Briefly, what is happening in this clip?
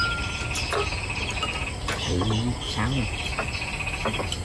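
Crickets chirping steadily while glasses and dishes clink and knock at a meal.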